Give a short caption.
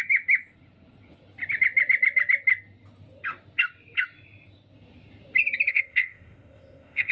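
Female yellow-vented bulbul (trucukan) giving its "cuk cuk" call to a male.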